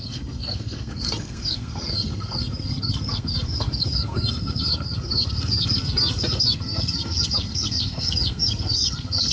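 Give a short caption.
Chicks peeping.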